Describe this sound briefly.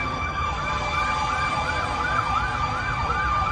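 Emergency vehicle siren on a fast yelp.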